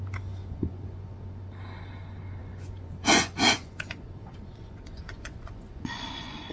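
Small clicks and crinkles of a metal E6000 glue tube being twisted and its cap and nozzle worked by hand, with two short loud hisses close together about three seconds in.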